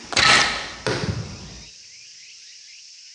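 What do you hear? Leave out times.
Japanese longbow (yumi) loosed in kyudo.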